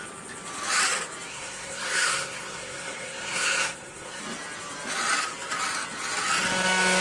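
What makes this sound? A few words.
orbital sander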